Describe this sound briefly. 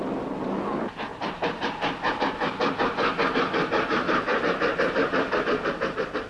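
Steam train crossing a railway bridge.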